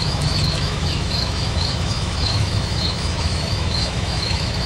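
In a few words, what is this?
chirping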